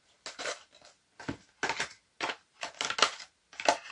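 Plastic DVD box-set case being handled: a run of irregular clicks and rustles as discs and trays are moved and the case is shut.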